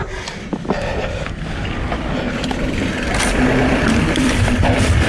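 Specialized Turbo Levo e-mountain bike rolling over stone paving: tyres on stone, clicks and rattles from the bike, and low thumps as the wheels hit joints and bumps. A knock comes right at the start, and wind noise on the microphone grows louder as it gathers speed.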